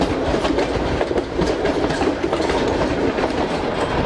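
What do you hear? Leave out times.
Narrow-gauge K-28 steam train running on the rails.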